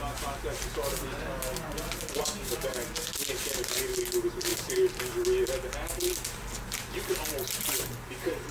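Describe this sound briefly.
Foil trading-card pack wrapper being torn open and crinkled.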